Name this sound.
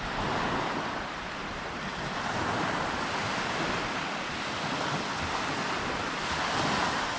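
ocean waves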